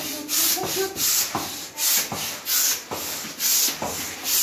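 Hand plunger air pump being worked in quick strokes to inflate a vinyl paddling pool: a regular whoosh of air about twice a second.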